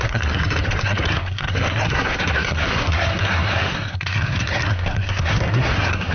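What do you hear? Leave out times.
Ski run heard from an action camera mounted on the ski tip: a steady, loud rumble of wind and vibration on the camera, with the ski hissing and scraping over packed snow and a few brief dips.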